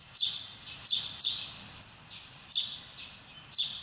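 A small songbird giving sharp, high chirps that each drop quickly in pitch: five clear ones at uneven intervals, with fainter chirps between them.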